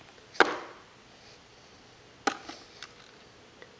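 A hand taps a plastic feeding tray: one sharp tap about half a second in and a second about two seconds later, then a couple of fainter clicks.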